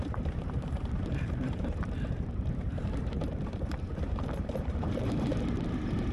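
Italika V200 motorcycle riding along, its engine running under heavy wind noise on the microphone, with scattered knocks and rattles and one louder knock about four and a half seconds in.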